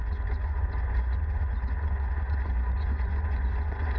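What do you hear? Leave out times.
Polaris RZR side-by-side running steadily as it drives along a rough dirt road, with a constant low rumble.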